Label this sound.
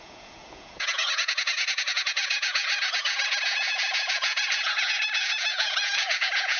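kookaburra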